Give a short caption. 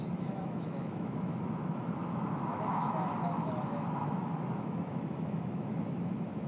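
Cabin running noise of an N700-series Shinkansen car at speed.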